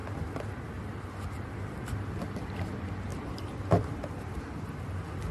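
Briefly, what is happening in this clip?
Hands squishing and stretching a clear glitter slime: small sticky clicks and pops.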